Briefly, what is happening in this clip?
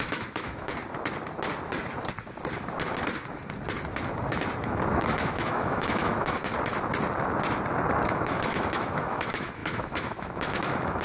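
Fireworks display.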